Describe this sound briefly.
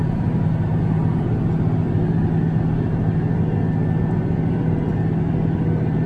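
Engine of a 540-horsepower Case IH Steiger tractor running steadily under load while pulling a 26-foot disc tillage tool, heard from inside the cab as an even low hum.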